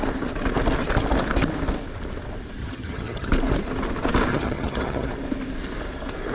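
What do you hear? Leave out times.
Mountain bike riding over a loose, rocky trail: tyres rolling and knocking on rocks and the bike rattling, with many sharp knocks throughout.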